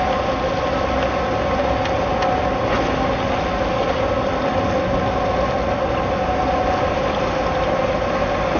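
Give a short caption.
Steady machinery hum of the container ship COSCO Harmony passing close by, several held tones over an even rushing noise, growing slightly louder as the ship goes past.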